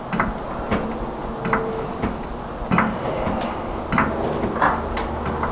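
A jack being worked under a Chevy Silverado's unbolted pickup bed, lifting it: a series of short clicks and knocks at uneven spacing, roughly one every half second to second.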